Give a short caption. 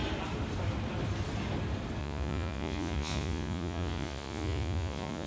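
Bakerloo line 1972 tube stock train pulling out and running along the platform, a steady low rumble.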